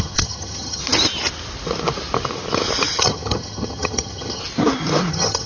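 Water poured in short trickles from a plastic bottle into a stainless steel mug, with sharp clicks and crackles from the plastic bottle against the metal; the loudest clicks come about half a second in and just after three seconds.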